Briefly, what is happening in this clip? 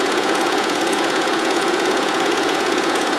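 Film projector running steadily, its mechanism giving an even whirring clatter that does not rise or fall.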